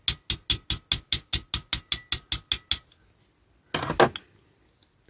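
A small hammer lightly tapping small parts of a diecast toy truck down into place: a run of quick, evenly spaced taps, about five a second, stopping a little over two and a half seconds in. About a second later comes a brief, louder clatter and knock.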